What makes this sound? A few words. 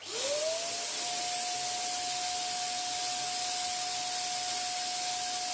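air pump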